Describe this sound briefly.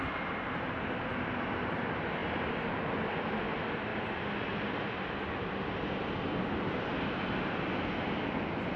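Jet engines of a Boeing 737-800 running at taxi power, with a steady, loud rushing turbofan noise throughout.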